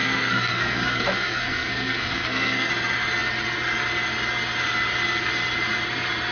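Electric pepper grinder running steadily with a continuous motor whirr as it grinds pepper.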